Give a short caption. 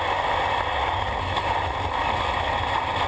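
Off-road race vehicle's engine running hard under load, heard from inside the caged cockpit, mixed with road noise from the dirt track. The sound is loud and steady throughout.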